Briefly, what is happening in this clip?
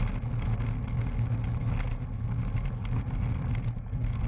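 Steady wind rush and road rumble from a racing bicycle riding in a bunch, heard through a bike-mounted camera's microphone, with scattered small knocks and rattles.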